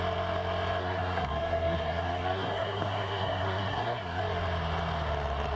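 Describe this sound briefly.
KTM MXC450 dirt bike's single-cylinder four-stroke engine running under way on a trail.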